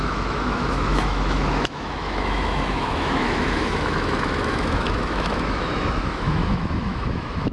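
Steady wind rush on the microphone of a moving road bike, mixed with road and traffic noise.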